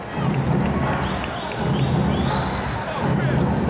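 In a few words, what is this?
basketball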